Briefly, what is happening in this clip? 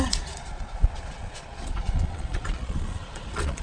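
Keys jangling and clicking in a door lock as a cabin door is unlocked and opened.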